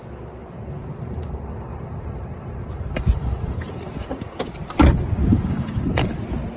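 Rear door of a 2007 VW Passat B6 closing with one loud slam about four and a half seconds in, with a few lighter clicks before and after.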